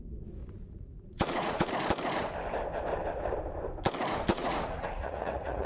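Five shots from a Smith & Wesson Model 60 2-inch snub-nose revolver. Three come in quick succession, then two more about two seconds later, each followed by a long echo that fades away.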